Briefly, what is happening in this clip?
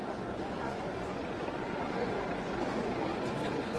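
A loud two-note signal over a steady murmur of crowd chatter, a shipyard signal in the ship-launch sequence.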